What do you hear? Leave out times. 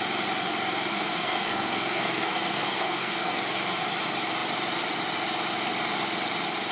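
Homemade bandsaw mill running steadily: its air-cooled small engine runs under load as the band blade cuts along a log, throwing sawdust.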